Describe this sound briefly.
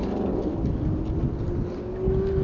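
Fat-tire e-bike's electric motor whining, its pitch falling as the bike slows toward a stop.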